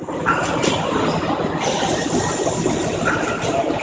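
Steady mechanical clatter and hum of running machinery, dense and continuous.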